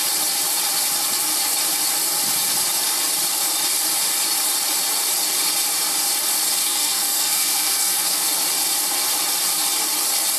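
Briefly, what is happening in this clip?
GWR 5600 class 0-6-2 tank locomotive No. 5619 standing at a water crane while its tank is filled: a steady, loud hiss.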